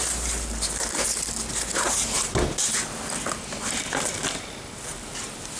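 Gloved hands opening the hinged plastic lid of a Cardiac Science Powerheart G3 AED: a run of clicks, knocks and rustling, the sharpest click about two seconds in. The handling dies down to a faint rustle over the last second or so.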